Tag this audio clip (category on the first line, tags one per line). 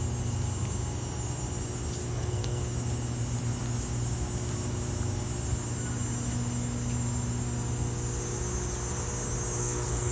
Soundscapes > Other
interlochen
buildings
courtyard
fieldrecording